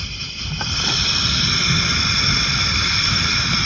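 Portable butane camping stove hissing steadily under a kettle, the gas hiss swelling about a second in and then holding.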